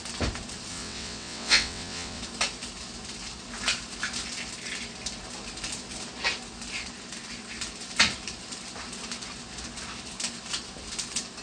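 Eggs being cracked with a kitchen knife blade against the shell: sharp, separate taps every second or two, over a faint sizzle from a skillet of green beans frying on a gas burner.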